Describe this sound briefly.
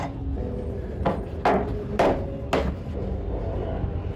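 Carved wooden wheels set down one after another on a table.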